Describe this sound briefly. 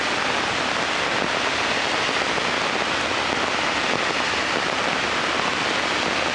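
Heavy rain falling steadily: a dense, even hiss with no letup.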